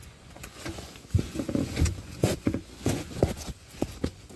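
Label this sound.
knocks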